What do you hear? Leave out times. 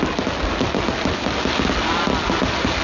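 Aerial firework shells bursting in rapid succession, a barrage of sharp bangs.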